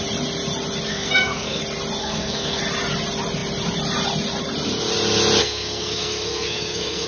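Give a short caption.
Air spray gun spraying a scooter body panel: a soft hiss over a steady hum.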